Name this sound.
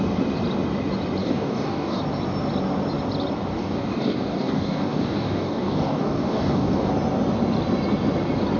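passenger train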